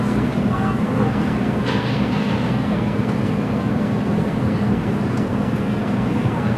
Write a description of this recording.
Seocho Elementary School, kids playing soccer